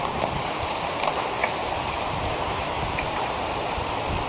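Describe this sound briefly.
Xtracycle cargo bicycle with BionX electric assist rolling over a dirt and gravel track, with scattered clicks and rattles.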